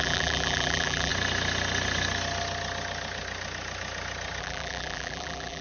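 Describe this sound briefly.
A 2008 Hyundai i30's diesel engine idling in the open engine bay.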